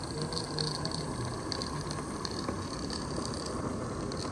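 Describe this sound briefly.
Live-steam model locomotive running with a train of coal wagons: a steady hiss of steam over the rolling of wheels on the track, with a few light ticks.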